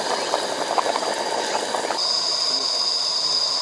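A pot of vegetable stew simmering on a camp gas stove, bubbling and popping. About two seconds in, the bubbling stops and a steady high-pitched tone takes over.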